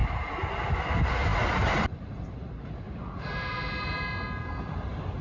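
An express electric train approaching, its rushing rail noise growing louder until it cuts off abruptly. Then a JR Kyushu limited express train sounds its horn, a steady chord of several tones held for about a second and a half.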